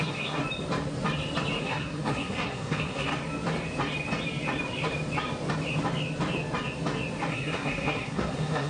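Steam locomotive heard from its cab while running: wheels clattering over the rail joints in quick repeated clicks, with steam hissing over a steady low rumble.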